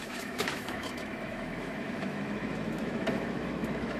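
Off-road 4x4's engine heard from inside the cabin, running under throttle and slowly getting louder as the driver keeps his foot on the accelerator, with a sharp knock about two-thirds of a second in.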